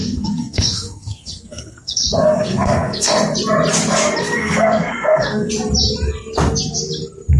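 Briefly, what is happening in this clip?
Rooster crowing and chickens clucking repeatedly, with close-up mouth clicks and chewing noises scattered throughout.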